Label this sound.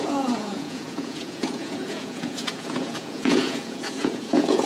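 tennis ball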